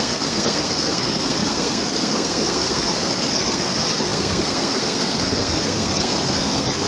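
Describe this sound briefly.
A waterfall pouring into a pool below, a steady, unbroken rush of falling water.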